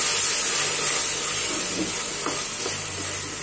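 Chopped onions, tomatoes and green chillies sizzling in hot oil in an aluminium pressure cooker while a wooden spatula stirs and scrapes them, with a few light knocks of the spatula against the pan, the loudest near the end.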